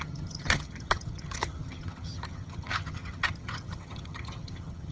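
Domestic cat eating, its chewing heard as sharp crunches at uneven intervals, typical of dry food, over a low steady rumble.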